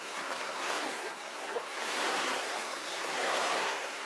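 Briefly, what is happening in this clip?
Small surf waves breaking and washing up onto a sandy beach.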